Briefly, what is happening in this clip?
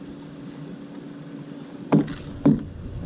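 Honda 90 four-stroke outboard motor running at low speed, a steady hum.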